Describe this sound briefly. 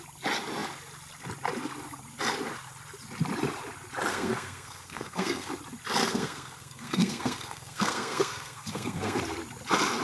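Muddy water pouring and gurgling through a small earth dam in a drainage ditch.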